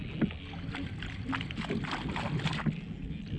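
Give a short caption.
Water lapping and splashing against a fishing kayak's hull, with scattered small knocks and clicks on the boat.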